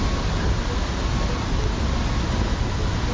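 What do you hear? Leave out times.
Steady roar of a waterfall, rushing water making an even, unbroken noise with a deep rumble underneath.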